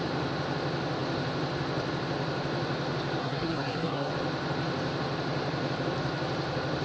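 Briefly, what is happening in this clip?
Diesel locomotive engine idling steadily, a continuous low mechanical drone.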